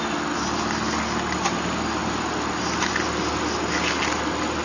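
Freshly lit wood fire of damp split logs in a metal fire ring, flames catching, with a few sharp crackles, two of them close together near the end. A steady high-pitched insect drone runs underneath.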